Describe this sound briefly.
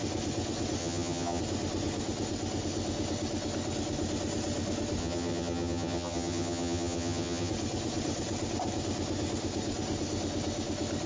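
Automatic wall-painting machine running.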